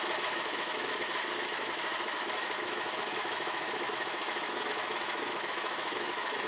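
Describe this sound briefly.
Electric motor of a 1960s-era Kenwood Chef stand mixer running steadily with a whirring hum.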